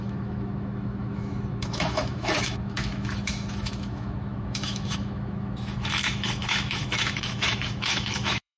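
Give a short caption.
Kitchen handling sounds as broiled lobster halves are moved onto a plate.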